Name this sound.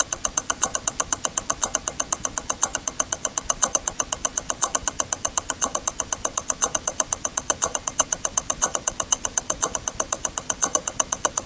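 watch movement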